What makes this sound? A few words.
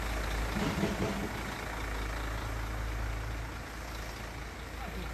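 vehicle engine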